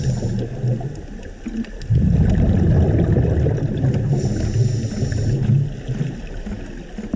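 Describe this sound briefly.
Underwater breathing through a scuba regulator.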